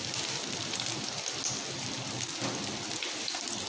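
Shami kebabs, browned and done, shallow-frying in oil in a pan: a low, even sizzle dotted with small pops and crackles.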